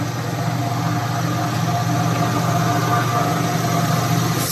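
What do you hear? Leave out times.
Machinery of a twin-screw puffed-snack extrusion line running steadily.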